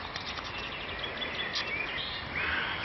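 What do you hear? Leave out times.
Chickens clucking faintly now and then.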